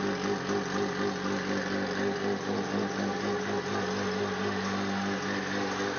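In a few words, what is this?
motorcycle engine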